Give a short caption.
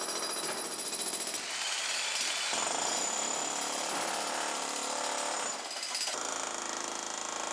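Hydraulic breaker hammer on a mini excavator pounding and breaking up a concrete floor, a rapid continuous hammering whose sound changes abruptly several times.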